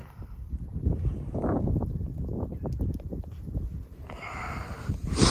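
Wind buffeting the microphone: an irregular low rumble, with a short breathy rush near the end.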